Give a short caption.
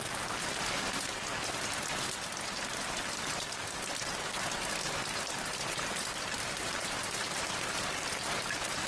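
Steady heavy rain.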